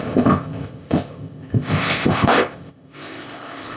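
A few short knocks and rustles of a blue plastic bucket and its pump hoses being handled, spread over about two seconds.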